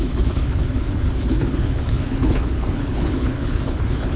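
Wind rumbling on the microphone while riding a bicycle on a dirt road, over the steady noise of the tyres, with a few faint clicks.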